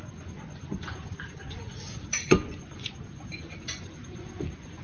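Metal fork clinking and scraping against a ceramic plate of fettuccine, with a few sharp clinks, the loudest about halfway through.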